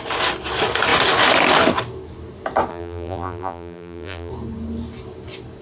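Plastic and foil wrappers rustling and crinkling for about two and a half seconds as things are moved around on the table, then one sharp click and a few faint taps.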